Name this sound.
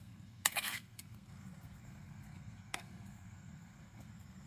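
frying pan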